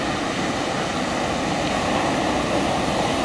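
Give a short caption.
Ocean surf breaking and white water foaming and washing among rocks at the shoreline.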